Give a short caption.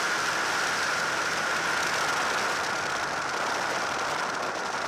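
Nissan 240SX drift car sliding under power, heard on board: engine running hard with tyre noise and a steady high tone, crackling on the microphone.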